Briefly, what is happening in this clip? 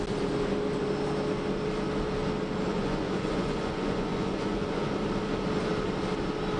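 Interior ride noise of a 2011 Gillig Advantage transit bus: a steady rumble under a drivetrain whine.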